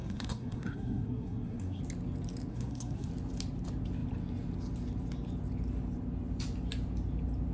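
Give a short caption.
Close-up eating of boiled crab legs: chewing.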